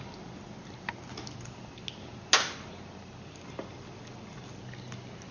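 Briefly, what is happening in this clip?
A toddler chewing chocolate chips, with faint mouth noises and small ticks over a low steady hum.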